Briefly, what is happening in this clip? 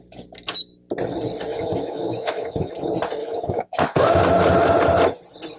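Domestic electric sewing machine stitching a quarter-inch seam through two t-shirt quilt panels. It runs in several starts and stops.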